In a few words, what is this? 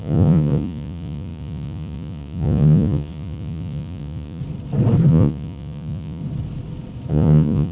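windshield wiper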